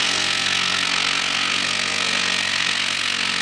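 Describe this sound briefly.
ATV engine revving hard and held at high revs while the quad is stuck in deep mud.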